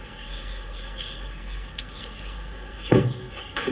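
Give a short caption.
Aerosol lubricant spray hissing in three bursts.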